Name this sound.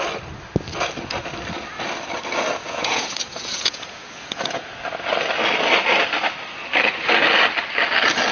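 scraping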